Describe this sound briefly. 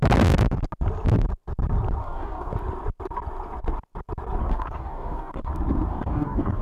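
Pool water heard through a waterproof compact camera's microphone as it goes under.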